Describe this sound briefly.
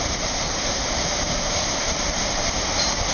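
Steady rushing and churning of a paddle steamer's side paddlewheel working the water as the boat moves off, with a low rumble underneath.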